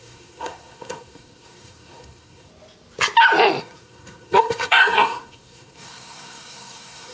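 Terrier-mix puppy barking: one bark about halfway through, then a quick cluster of barks a second later. A faint steady hiss follows near the end.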